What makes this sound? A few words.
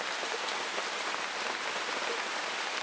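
rain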